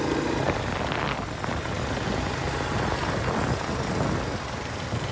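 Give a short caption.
Off-road utility vehicle running along a gravel track, a steady engine hum under the rumble and noise of the ride.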